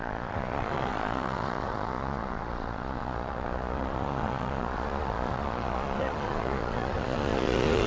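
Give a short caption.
City street traffic.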